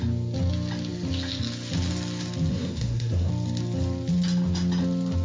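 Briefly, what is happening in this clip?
Serabi batter sizzling in the cups of a hot serabi pan, with a metal spoon clicking and scraping against the pan as the cakes are worked.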